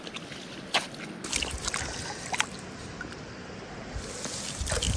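Lake water sloshing and splashing, with small clicks, as a hand works a trout in a rubber-mesh landing net in the shallows. Wind buffets the microphone in gusts, loudest near the end.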